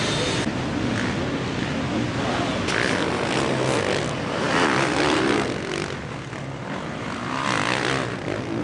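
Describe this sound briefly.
Motocross bike engines revving hard as the bikes race by, the pitch rising and falling repeatedly with the throttle.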